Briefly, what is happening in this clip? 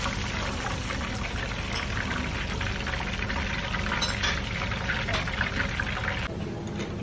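Breaded seafood rings deep-frying in a pan of hot oil.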